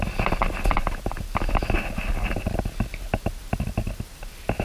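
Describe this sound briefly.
A person crawling over rough lava rock: scuffing and scraping with scattered knocks and clatters of small stones, and breathing.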